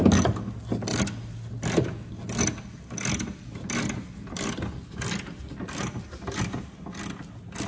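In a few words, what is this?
ratchet wrench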